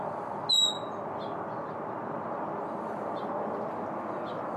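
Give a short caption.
A pet parrot making faint chirps.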